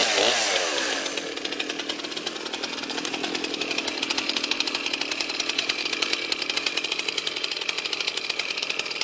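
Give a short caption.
Two-stroke chainsaw at full throttle, bucking a Douglas fir log in half.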